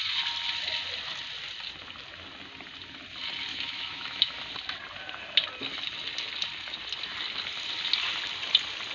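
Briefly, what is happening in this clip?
Batter-coated mung bean dough balls deep-frying in hot oil in a wok: a steady sizzle with occasional sharp pops and crackles.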